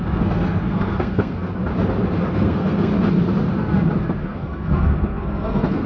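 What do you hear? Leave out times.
Nilgiri Mountain Railway (Ooty toy train) carriage running along the track, heard from on board: steady noise of the wheels on the rails.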